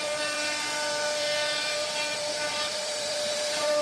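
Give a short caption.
CNC wood router's spindle running with a steady high whine while its bit carves a relief pattern into a wooden door panel, over the hiss of the cut.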